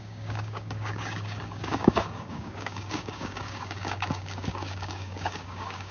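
Cardboard trading-card box being torn open and its inner sleeve of card packs slid out: irregular rustling and scraping, with a sharp snap about one and a half seconds in. A low steady hum runs underneath.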